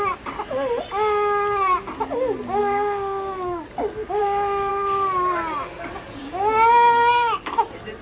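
A baby crying hard while having her ears pierced: a string of about five long wails, each about a second, with quick catches of breath between. The loudest wail comes near the end.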